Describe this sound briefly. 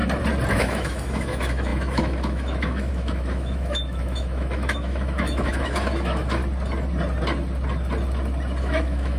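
Cat E120B crawler excavator's diesel engine running with a steady low drone, with scattered metallic clanks and knocks from the machine.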